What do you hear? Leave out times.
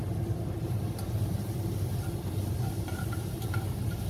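Onions frying in a pan with ginger-garlic paste, a faint sizzle over a steady low hum, with a few light clicks of a spoon.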